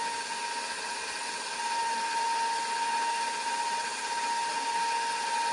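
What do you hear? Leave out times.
Electric stand mixer running steadily at constant speed with a high, even motor whine, beating eggs into creamed pound-cake batter.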